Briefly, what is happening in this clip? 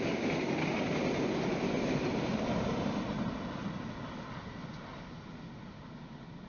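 Diesel-electric locomotive hauling a rake of passenger coaches passes close by.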